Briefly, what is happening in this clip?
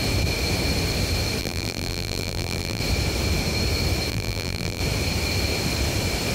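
Insects trilling steadily in two unbroken high tones, over a low rumble of wind on the microphone.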